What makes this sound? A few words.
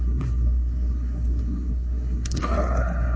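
puppy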